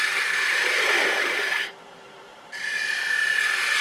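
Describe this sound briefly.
A turning tool cutting into a spinning ash blank on a wood lathe, rounding down the top of a peppermill. The cut goes as a steady hiss in two passes.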